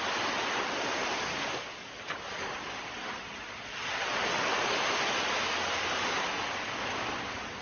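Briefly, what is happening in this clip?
Small ocean waves breaking and washing up a sandy beach.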